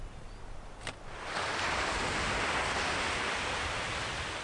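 Wind buffeting the microphone, with a sharp click about a second in, then a steady rushing hiss of wind and surf.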